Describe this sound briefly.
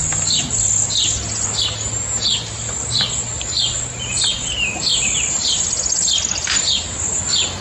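A flock of cedar waxwings calling.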